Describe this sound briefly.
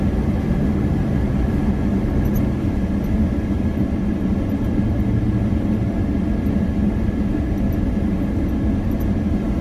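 An engine running steadily at constant speed, a loud low drone that holds throughout.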